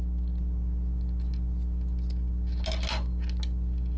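Steel scissors giving two sharp clicks about two and a half seconds in, the second one loud, against a steady low hum and faint small ticks of handled bra fabric.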